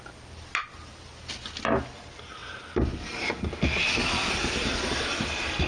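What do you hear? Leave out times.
A few sharp wooden knocks and taps.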